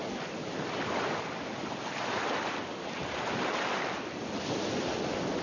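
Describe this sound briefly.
Ocean surf on a sandy beach.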